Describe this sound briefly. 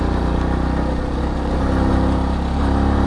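Italika V200 motorcycle engine running under way, with a steady engine note and wind and road noise.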